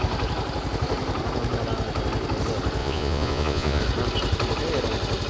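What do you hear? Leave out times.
A small engine idling steadily, its low rumble pulsing rapidly and evenly.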